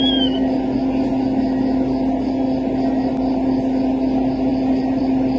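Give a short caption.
Steady low hum, as of a fan or motor.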